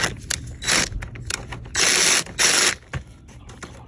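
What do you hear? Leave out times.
Cordless drill spinning a socket on a car battery's terminal clamp bolt in several short bursts, tightening the clamp.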